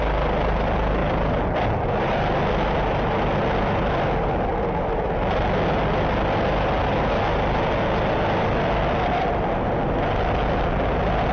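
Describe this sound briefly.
Go-kart engine running flat out around a lap, loud and steady, its pitch wavering slightly as the kart takes the corners.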